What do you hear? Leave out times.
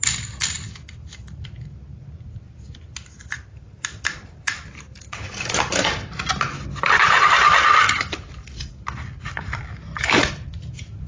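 Plastic candy-toy wrappers crinkling and tearing open, with scattered clicks from small plastic toy pieces being handled.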